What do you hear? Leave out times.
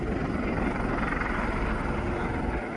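Two Leonardo Wildcat HMA2 helicopters flying past in formation, with the rapid beat of their rotors and the whine of their twin turboshaft engines.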